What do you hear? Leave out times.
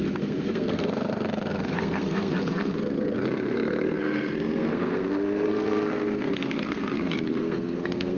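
Tuned 2023 Kawasaki Ninja ZX-4RR's inline-four engine running loud.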